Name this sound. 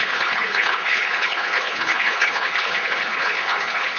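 audience applause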